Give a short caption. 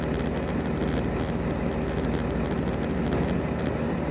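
A semi-truck's diesel engine idling steadily.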